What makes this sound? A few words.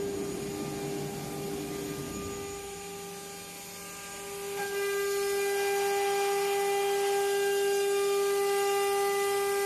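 CNC router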